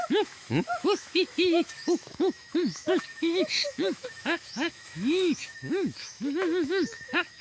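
A fast run of short hooting calls, each rising and falling in pitch, about two or three a second.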